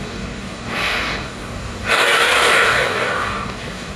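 A woman's sharp breaths of pain while piercing her own nose with a safety pin: a faint short breath about a second in, then a louder, longer one about two seconds in that fades away.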